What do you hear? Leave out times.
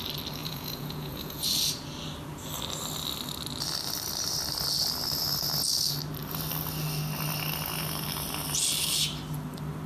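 A boy making jet-engine whooshing noises with his mouth while flying a toy brick-built jet.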